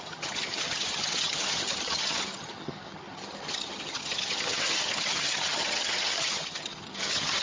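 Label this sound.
twigs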